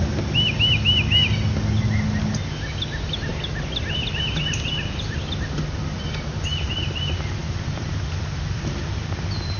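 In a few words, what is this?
bird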